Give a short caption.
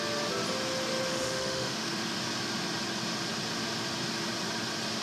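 Steady whirring machine noise with a low hum, heard from inside a car cabin in a car wash.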